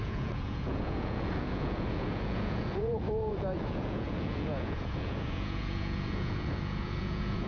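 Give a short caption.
A motor vehicle's engine running steadily on the move, with road and wind noise on the microphone.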